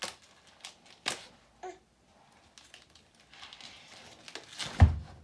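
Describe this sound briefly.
Young coconuts being handled in a divided cardboard box: plastic wrap crinkling and a few sharp knocks against the cardboard.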